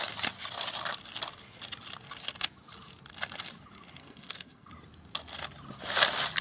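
Brittle sun-dried potato chips rustling and crackling as a hand stirs and lifts them in a plastic bowl, in a few separate bursts.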